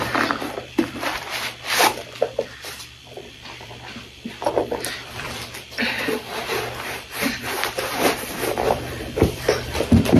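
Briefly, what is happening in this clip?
Handling noises as Nike Dunk sneakers are pulled on: scattered rustling, soft clicks and scrapes.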